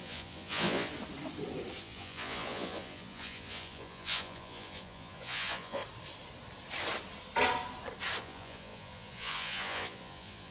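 Hands sweeping and tossing a heap of dry concentrate feed (wheat bran, rice polish and gram husk) across a concrete floor as it is mixed, giving about ten brief swishing rustles of dry particles, one every second or so.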